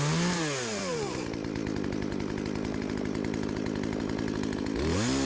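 Two-stroke gas chainsaw revved up and back down to idle, running steadily at idle for a few seconds, then revved again near the end.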